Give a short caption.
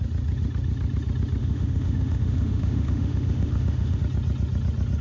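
Air-cooled VW Beetle flat-four engine idling steadily through a 4-into-2-into-1 exhaust with twin tailpipes: a loud, even run of fast exhaust pulses with no revving.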